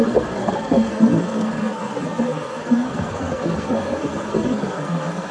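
Scuba divers' exhaled bubbles gurgling underwater, recorded through the camera housing: a continuous, uneven burble.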